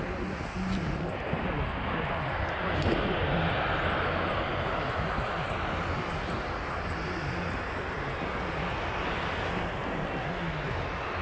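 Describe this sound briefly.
Snowboard sliding and scraping over packed snow, with wind rushing over the camera microphone as the rider sets off downhill.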